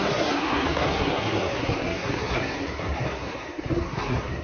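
Small waves breaking and washing up the sand in a steady hiss of surf, with wind buffeting the microphone.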